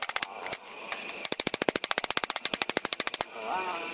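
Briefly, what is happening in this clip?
Metalwork on a stainless steel tube railing.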